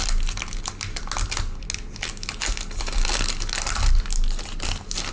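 Baseball card packs and wrappers crinkling and rustling as they are handled, with a dull knock about four seconds in.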